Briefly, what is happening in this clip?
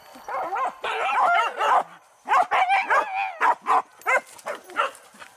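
Hunting dog yelping and whining in excited cries that bend in pitch.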